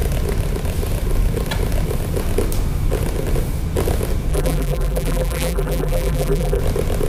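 Fingers drumming fast on a book held in the lap: a quick, faint patter of soft taps that grows denser in the second half.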